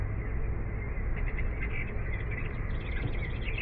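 Birds chirping in quick repeated trills, in two bursts starting about one and a half seconds in and again near the end, over a low steady rumble.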